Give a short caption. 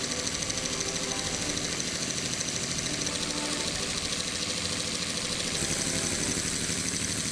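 Handmade scale-model V12 engine running steadily at a fast, even beat, its small four-stroke valve gear clattering along with it.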